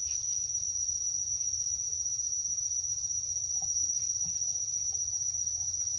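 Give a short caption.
Insects calling in a continuous, steady high-pitched drone, with scattered faint clicks and rustles over it.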